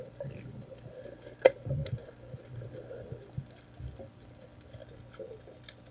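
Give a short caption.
Underwater sound with scattered faint clicks and muffled knocks.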